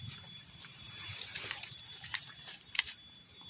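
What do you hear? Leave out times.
Rustling of dry pine needles, twigs and leaves as a person picks wild mushrooms from the forest litter and pushes through undergrowth.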